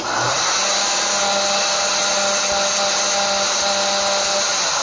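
Countertop blender on its fruit smoothie setting blending a thick banana and chocolate almond milk smoothie: the motor kicks on abruptly just after the start, runs at a steady high whine, and begins to wind down right at the end.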